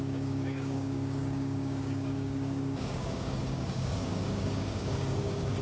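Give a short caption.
Outboard motor of a small boat running at speed, with rushing wind and water.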